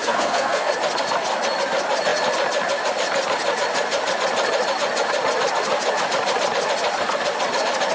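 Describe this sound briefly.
Bassett-Lowke Class 30 Atlantic 15-inch gauge steam locomotive running along the line, a continuous even working sound without a break.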